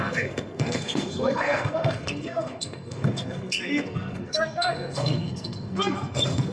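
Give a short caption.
Basketball bouncing on a hard court during a game, irregular thuds of dribbles and passes, with players' voices calling out around them.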